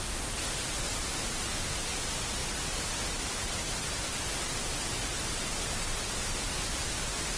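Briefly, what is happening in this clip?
Steady white noise: an even hiss with no breaks or changes.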